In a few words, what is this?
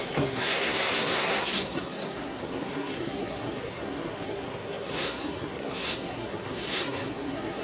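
water tap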